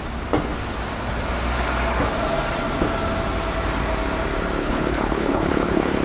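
A large vehicle running past in street traffic: a steady low rumble with a motor whine, growing louder toward the end. A single sharp knock about half a second in.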